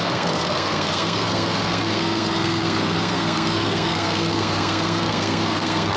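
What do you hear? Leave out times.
Monster truck engines (supercharged big-block V8s) running loud.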